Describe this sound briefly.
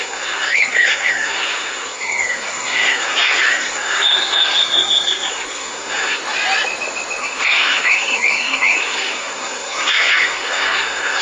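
Birds singing and calling.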